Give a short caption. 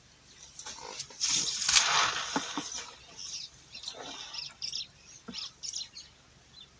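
Two bull African bush elephants sparring in dry grass. A burst of rustling and scuffing comes as they come together, with a couple of sharp knocks as they clash.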